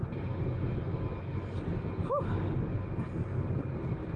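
Car cabin noise while driving: a steady low road and engine rumble. About two seconds in there is one brief pitched blip.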